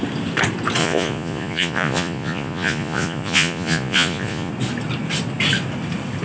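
Large pond fish, pangasius catfish and giant gourami, gulping and splashing at the water surface: a series of irregular wet smacks, plops and drips.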